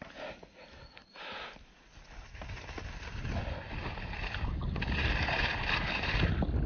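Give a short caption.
Canyon Sender downhill mountain bike ridden down a snowy trail: tyres rolling through snow with a heavy rumble and hiss, the bike rattling over bumps with occasional sharp knocks.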